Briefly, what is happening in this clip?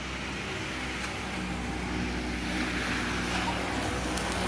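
Speedboat outboard motor running at speed as the boat approaches and passes close by, its steady engine note growing louder, with the hiss of water thrown up by the hull.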